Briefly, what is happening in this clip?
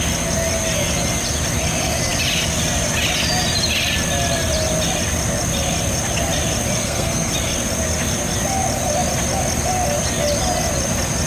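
Nature ambience.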